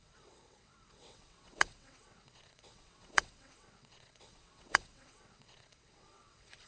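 A golf wedge striking a ball off turf: a sharp, crisp click, heard three times about a second and a half apart.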